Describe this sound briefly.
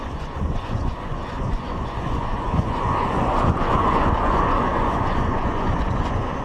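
Steady rush of wind on a GoPro action camera's microphone as a bicycle rides along a road, mixed with the noise of passing motor traffic.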